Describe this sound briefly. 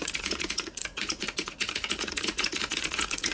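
Two-handed typing on a Mechanical Eagle Z88 mechanical keyboard with Otemu blue clicky switches.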